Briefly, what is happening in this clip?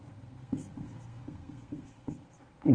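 Marker pen writing on a whiteboard: a run of faint, irregular short strokes and scratches.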